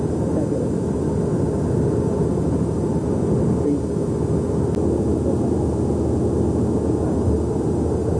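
Steady low rumble of engine and road noise inside a moving bus, with a faint click about five seconds in.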